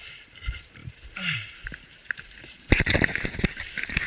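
Crunching footsteps in dry fallen leaves, a dense run of sharp crackles starting about three seconds in.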